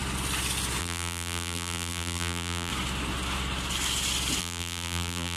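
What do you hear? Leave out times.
Engine of a concrete pump running steadily as concrete is delivered to a footing pit.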